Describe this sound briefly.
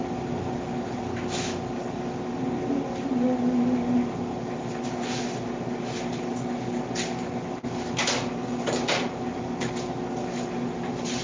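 Electric hair clippers running with a steady hum while a haircut is trimmed.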